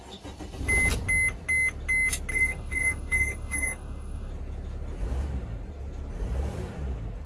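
A Mercedes-Benz Sprinter's 3.0 L BlueTEC V6 diesel is started: it cranks and catches about half a second in, then idles steadily. A dashboard warning chime beeps about three times a second over the start and stops about three and a half seconds in.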